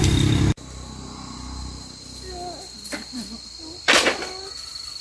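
A loud low rumble cuts off abruptly under half a second in. Then comes quiet forest ambience with an insect's steady high-pitched chirring, and a single sharp crack about three and a half seconds in.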